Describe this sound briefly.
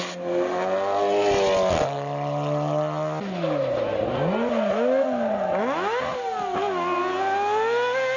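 Hillclimb rally car engines revving hard, the pitch climbing and dropping again and again through gear changes and lifts for corners. The sound jumps abruptly a few times as it switches from one car to the next.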